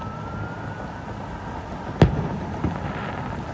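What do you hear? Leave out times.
Distant fireworks going off: about a dozen sharp bangs at irregular intervals.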